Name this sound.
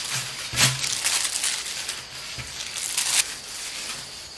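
plastic bag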